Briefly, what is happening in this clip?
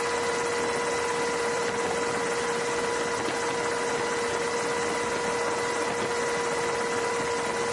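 Steady aircraft cabin noise, most likely a helicopter: a constant engine drone with a steady whine and no rhythm.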